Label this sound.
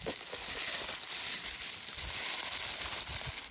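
dry leaves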